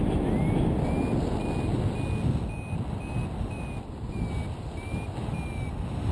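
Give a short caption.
Wind rushing over the microphone of a camera on a paraglider in flight.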